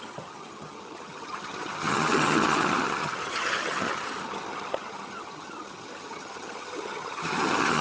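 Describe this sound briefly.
Small waves washing up onto a sandy beach.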